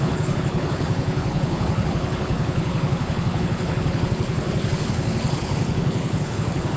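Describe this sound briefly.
Motorcycle engine idling steadily, heard from close behind the rider on the pillion.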